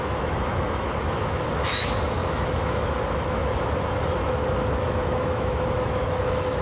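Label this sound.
background hum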